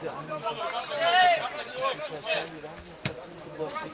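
Men's voices shouting and calling across an outdoor football pitch, with one sharp knock just over three seconds in.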